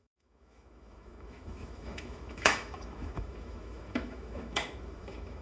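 Several sharp clicks and taps from an opened LED bulb being handled. The loudest comes about two and a half seconds in, with lighter ones around it.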